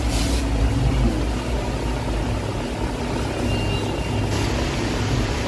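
Steady low rumble of background noise, with a faint thin tone about three and a half seconds in.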